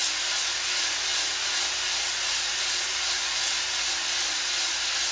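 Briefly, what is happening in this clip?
Electric drill spinning a cylinder hone inside a cylinder bore of a Subaru STI engine block.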